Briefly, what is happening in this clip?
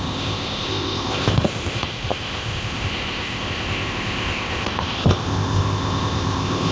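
Automatic car wash heard from inside the car: a steady machine drone with water and spinning brushes washing over the body and windshield, and a few sharp knocks as the brushes strike the car.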